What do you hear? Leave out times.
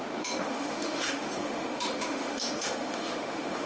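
A metal spoon clinking against a glass bowl of stew in a few scattered, sharp ticks.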